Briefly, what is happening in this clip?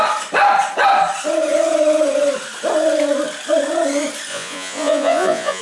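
Small dog barking at a remote-control toy car it is chasing: several sharp barks.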